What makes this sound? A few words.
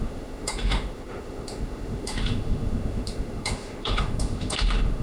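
computer mouse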